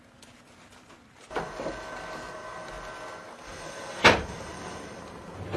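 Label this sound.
sawmill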